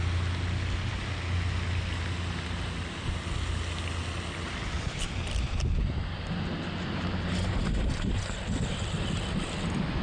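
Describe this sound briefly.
Wind rumbling on the microphone, with scattered clicks and knocks from rod and reel handling while a hooked fish is played.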